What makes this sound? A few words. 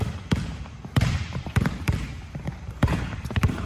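basketball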